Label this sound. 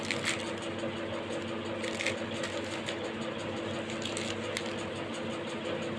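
machine hum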